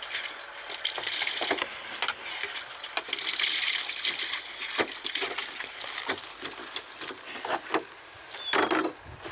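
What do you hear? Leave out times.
Irregular knocks and clatter of fish and blue plastic fish crates being handled during sorting, over a steady background hiss.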